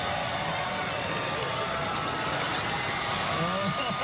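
Large crowd cheering, a steady wash of many voices with scattered whoops and shouts.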